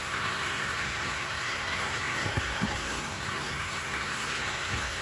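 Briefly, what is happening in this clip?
Vegetables sizzling steadily as they are stir-fried in a frying pan and tossed with wooden chopsticks.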